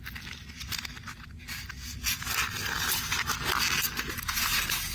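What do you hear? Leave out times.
Pieces of a CubicFun 3D card puzzle being handled and pressed together by hand: dry rustling and scraping of card against card, with irregular sharp clicks as tabs push into their slots.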